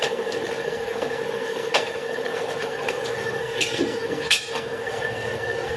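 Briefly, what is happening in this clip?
A steady mechanical drone, like a motor running, under a few sharp metallic clinks of tools being handled.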